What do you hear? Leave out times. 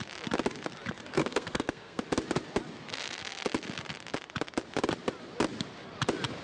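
Fireworks display.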